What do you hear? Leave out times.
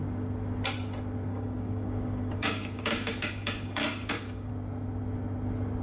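Detented rotary knobs on an analog oscilloscope's front panel being turned, clicking in quick runs of several clicks with short pauses between. A steady low hum runs underneath.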